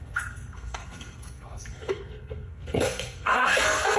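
A large hollow plastic surprise egg snapping open with a sharp crack about three seconds in, followed by excited shouting and laughter.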